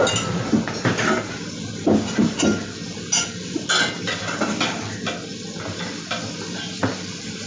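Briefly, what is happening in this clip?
Chopsticks, forks and tongs clinking and scraping against plates, bowls and a tabletop grill plate in irregular, scattered clinks.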